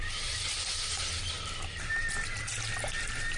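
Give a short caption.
Water trickling with scattered small drips and clicks, over a low steady hum.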